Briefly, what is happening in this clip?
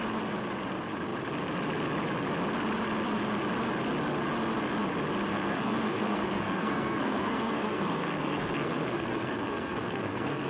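Engine sound simulator (Sense Innovations ESS-One) on an RC scale buggy, playing a V8 engine sound through its small onboard speaker.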